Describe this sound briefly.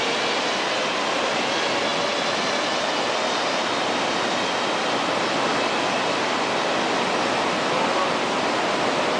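Steady rush of white water from a mountain creek in the canyon below, an even, unbroken noise.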